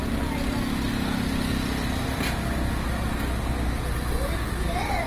Sanchong, New Taipei city - Store
New Taipei City, Taiwan